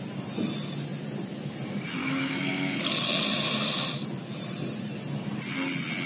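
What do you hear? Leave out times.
A sleeping man snoring through his nose.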